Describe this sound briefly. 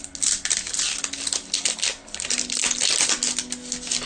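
Foil wrapper of a Bowman Chrome baseball card pack being torn open and crinkled.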